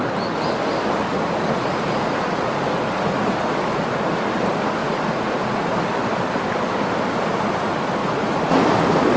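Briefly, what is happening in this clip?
The Uda River rushing over a shallow, stony bed in rapids: a steady hiss of flowing water.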